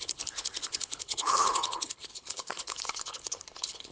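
A plastic pouch of Xtire tyre sealant shaken hard by hand to mix the liquid before it goes into the tyre, making a fast, even run of crinkly ticks. A louder brief swish comes about one and a half seconds in.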